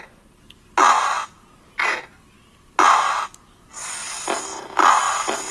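A slowed-down voice repeating the letter C's hard /k/ sound as breathy 'kuh' sounds. They come in pairs, a short one and then a longer one, about every two seconds, with near silence between.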